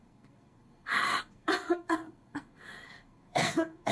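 A woman's short, breathy bursts from the throat, about six of them in quick groups, the loudest a little past three and a half seconds in.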